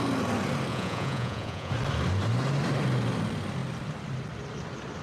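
Truck engine passing close by and fading as it drives off, its pitch dipping and then climbing again about two seconds in, over tyre and road noise.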